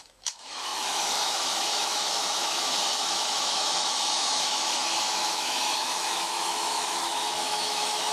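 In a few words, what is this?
hair dryer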